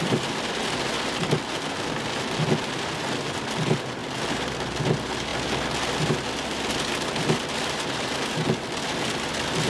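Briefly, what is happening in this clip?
Heavy rain falling hard on a car's windshield and roof, heard from inside the car. The windshield wipers sweep steadily.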